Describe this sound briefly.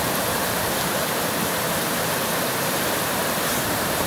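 Small river cascade of white water pouring over rock ledges: a steady, unbroken rush of water.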